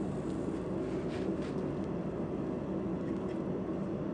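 Steady mechanical drone of the forge shop while a hot bar is twisted in a leg vise, with a few sharp metallic clinks near the end as the twisting wrench comes off the bar.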